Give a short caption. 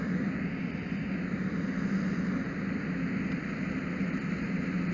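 Fire hose nozzle spraying water in a steady, loud rush, with a steady low hum underneath.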